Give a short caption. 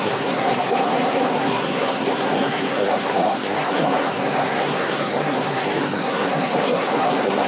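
Steady electrical hum with a stack of evenly spaced overtones, over a faint hiss of room noise.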